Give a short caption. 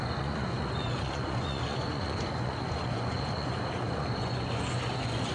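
Open-air ambience at a pond: a steady low rumble and hiss under a constant high-pitched drone.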